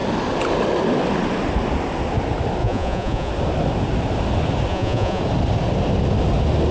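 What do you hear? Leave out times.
Surf breaking and shallow water washing over a pebbly shore, a steady wash of noise, with wind rumbling on the microphone.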